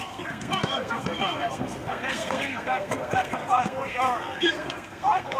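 Distant chatter of several people talking, with a few sharp thuds of footballs.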